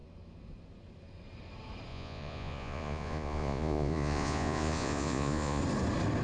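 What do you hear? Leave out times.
Jet airliner flying low overhead near the airport.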